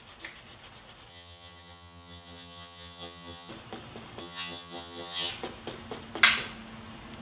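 Paintbrush bristles scratching and rubbing on canvas in short, quick strokes. The strokes are faint at first, grow busier and louder, and the sharpest one comes near the end.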